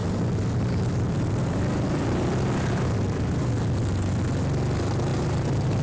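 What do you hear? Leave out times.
Side-by-side UTV's engine running steadily under load as it drives through a shallow muddy water crossing and over rough rocky ground, heard from the cab.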